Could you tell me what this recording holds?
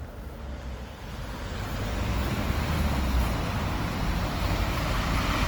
Soundscapes > Urban
A bus passing the recorder in a roundabout. The sound of the bus engine can be heard in the recording. Recorded on a Samsung Galaxy A54 5G. The recording was made during a windy and rainy afternoon in Tampere.